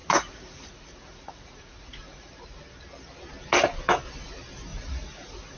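Three sharp clicks over faint room tone: one just after the start, then two close together nearly four seconds in.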